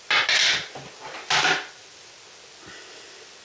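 Two short clattering handling noises about a second apart, as hairstyling tools (a plastic hair clip and the curling wand) are knocked and picked up.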